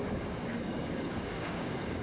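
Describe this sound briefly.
Container freight train wagons rolling past close by: a loud, steady rumble of steel wheels on rail, with occasional clicks.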